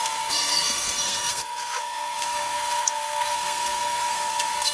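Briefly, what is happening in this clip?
Table saw running with a steady whine while hickory boards are ripped through it to trim their edges straight. Several passes of the blade through the wood each bring a louder stretch of cutting noise.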